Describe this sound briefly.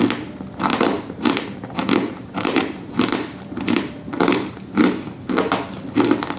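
A block of dry eating chalk being bitten and chewed close to the microphone.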